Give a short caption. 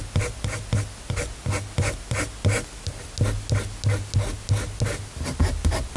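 Prismacolor colored pencil scratching on drawing paper in quick, repeated short strokes, laying in fur texture and shading, over a steady low hum.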